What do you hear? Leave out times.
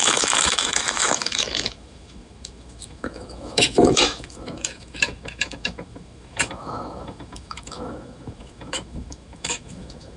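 Plastic parts of a desktop model airliner handled and clicked together.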